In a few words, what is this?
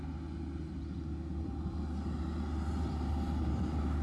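truck engine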